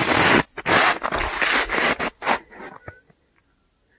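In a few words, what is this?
footsteps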